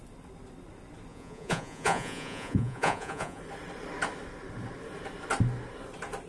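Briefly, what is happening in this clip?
Steam iron being lifted and set down on a padded table as it presses a seam to fuse double-sided fusible tape: irregular knocks and clicks, some with a dull thud, and a light rustle of fabric.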